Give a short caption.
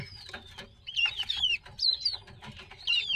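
Common ringed plover chicks, a few days old, peeping over and over in short high calls.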